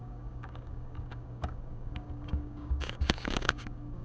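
Computer keyboard typing: a few scattered keystrokes, then a quick run of louder keystrokes near the end.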